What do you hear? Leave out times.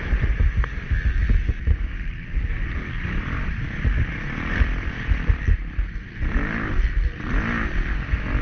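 Motocross dirt bike engine running hard through a race lap, its revs rising and falling, with heavy low rumble and wind buffeting on an onboard action-camera microphone.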